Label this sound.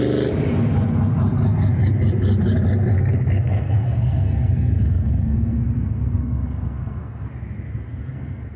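car engines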